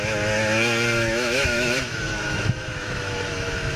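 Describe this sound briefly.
Single-cylinder two-stroke engine of a KTM 300 XC dirt bike at race pace, its pitch rising and falling again and again with the throttle, with wind rushing over the microphone.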